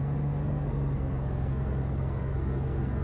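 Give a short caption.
Rotax 582 two-stroke engine and propeller of an X-Air microlight droning steadily in cruise flight, heard from inside the cockpit.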